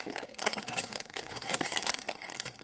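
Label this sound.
plastic bag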